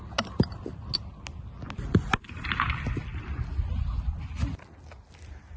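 Several sharp knocks of a cricket bat and ball, light ones first and one loud crack just over two seconds in, followed by about two seconds of soft rustling.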